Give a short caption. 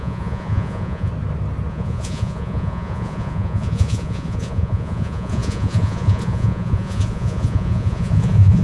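Isuzu Erga city bus engine idling at a standstill, heard from inside the cabin as a steady low rumble.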